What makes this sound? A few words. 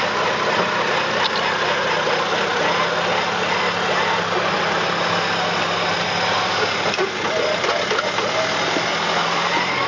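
jeep engine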